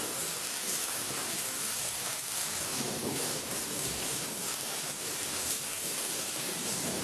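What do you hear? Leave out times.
Heavy thunderstorm rain falling steadily, with several low rumbles of distant thunder swelling and fading.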